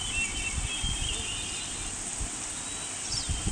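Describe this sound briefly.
Small birds chirping in short, high twittering phrases, over a low, uneven rumbling noise.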